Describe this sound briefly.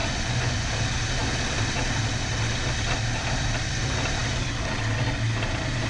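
An Aeroprakt A22 light aircraft's engine and propeller running steadily at low power while it taxis on grass, a steady low drone.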